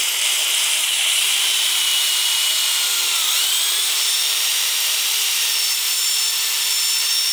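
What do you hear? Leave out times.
Power drill boring into a metal part held in a bench vise, running in several long bursts with a high whine whose pitch dips and wavers as the bit bites into the metal.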